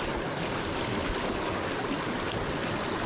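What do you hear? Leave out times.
Small rocky mountain creek flowing over a shallow riffle: a steady rush of water.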